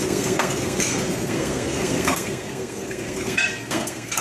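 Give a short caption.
Metal wok ladles and spatulas clanking and scraping against steel woks, in frequent irregular strikes, over the steady rushing noise of the high-flame wok burners and extractor hood.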